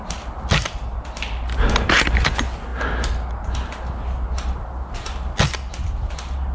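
Airsoft sniper rifle, a Novritsch SSG24 bolt-action, fired twice about five seconds apart, each a single sharp crack. Between the two shots comes a quick cluster of smaller clicks and clatters.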